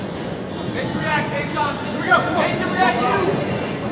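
A raised voice calling out in a large gym, over the steady murmur of the hall.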